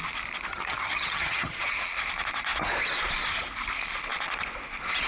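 Spinning reel being cranked, a continuous fine clicking and whirring from its gears, as a hooked fish is reeled in against a bent rod. Low wind rumble on the microphone underneath.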